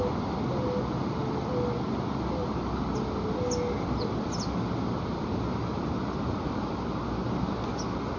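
Scattered short, high chirps from small birds over a steady, even rumble of outdoor background noise, with a run of short low notes in the first half.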